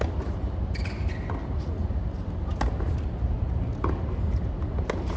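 A tennis rally: tennis balls struck crisply by rackets, about one hit every second and a quarter, with a steady low hum of the arena behind.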